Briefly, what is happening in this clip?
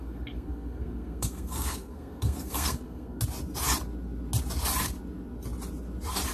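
Vegetable peeler shaving long ribbons off a large zucchini: about a dozen short scraping strokes at an uneven pace, some in quick pairs.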